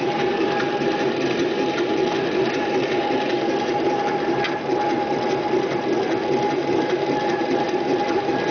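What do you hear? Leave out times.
The traction motor of a 1926 Whitcomb 4-ton storage battery locomotive, a brushed DC motor, running steadily with its gear drive. It makes a steady high whine over a dense mechanical clatter.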